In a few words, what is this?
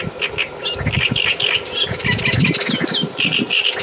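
frogs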